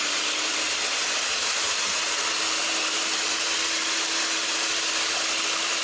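Electric hand mixer on its lowest speed, its twin wire beaters whisking a thin liquid in a glass bowl. The motor spins up with a brief rising whine, runs with a steady hum and whirr, and switches off abruptly at the end.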